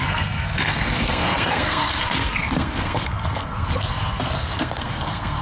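Radio-controlled Traxxas Slash 2WD VXL short-course trucks driving laps, their brushless motors whining up and down in pitch as they rev. There are tyre noise and a few sharp clicks or knocks.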